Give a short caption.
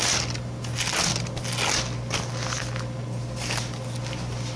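Thin pages of a thick Bible being leafed through by hand.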